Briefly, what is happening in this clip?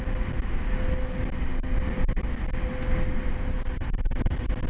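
E231 series electric train running at speed, heard from inside the car: a continuous rumble of wheels on rails with steady motor hum.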